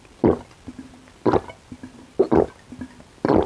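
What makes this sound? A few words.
gulping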